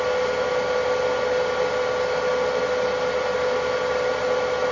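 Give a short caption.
Bench power supply running noisily while delivering close to 10 amps: a steady whine over an even hiss.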